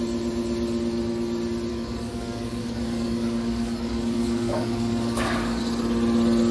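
Hydraulic power unit of a scrap metal baler (electric motor driving a hydraulic pump) running with a steady, even hum. Two brief sharp noises cut in about four and a half and five and a half seconds in.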